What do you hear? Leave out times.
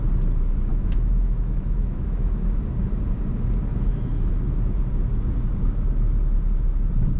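Swift Dzire car driving, a steady low rumble of engine, tyres and road with a few short ticks now and then.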